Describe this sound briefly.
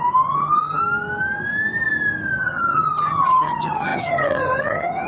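Fire-rescue vehicle's siren on a slow wail, heard from inside the cab.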